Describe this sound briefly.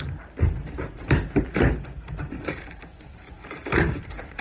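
Cardboard toy box being pulled and forced open by hand: scattered crinkling, scraping and tearing of cardboard and packaging.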